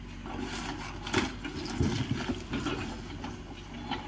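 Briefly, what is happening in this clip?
Compact excavator's diesel engine running steadily during demolition, with irregular crashes and clatter of breaking timber and sheet metal.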